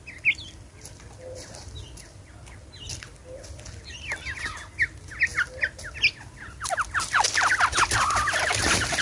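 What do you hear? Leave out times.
Natal spurfowls giving short, sharp falling call notes in scattered clusters.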